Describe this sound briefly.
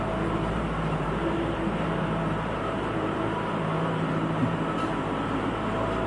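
Kubota MX5400 tractor's diesel engine running steadily as the tractor drags a rear blade across the dirt floor to grade it.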